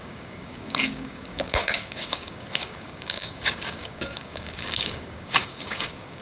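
Freezer-chilled slime being squeezed and pulled apart by hand, giving irregular sticky crackles and pops, with one sharp snap a little under two seconds in.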